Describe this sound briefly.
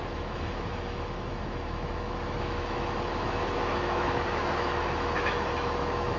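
Freight train of container wagons rolling away along the tracks: a steady rumble with a faint steady hum.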